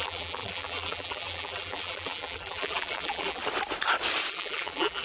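Close-up eating sounds of a man devouring a whole roasted chicken by hand: wet chewing and lip-smacking in quick, irregular clicks, with a longer noisy bite into the meat about four seconds in.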